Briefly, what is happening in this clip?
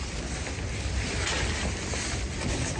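A shovel working soil.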